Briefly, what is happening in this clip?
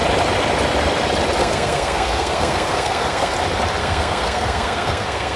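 Sound-fitted model diesel locomotive running, its speaker playing a steady diesel engine hum.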